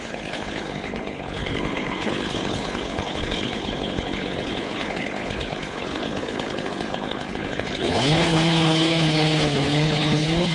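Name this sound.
chainsaw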